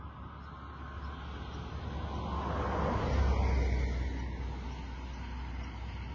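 A vehicle passing by: its noise swells to a peak about three seconds in and then fades, over a steady low rumble. The sound cuts off suddenly near the end.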